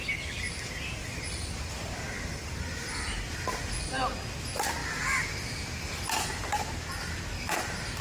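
Badminton rackets hitting a shuttlecock in a rally: about five sharp strikes in the second half, roughly a second apart, with the loudest about five and a half seconds in. Birds call and people talk faintly behind.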